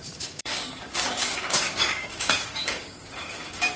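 Kitchenware clinking and tapping against a metal wok or pot, a quick irregular run of sharp strokes, some with a brief metallic ring.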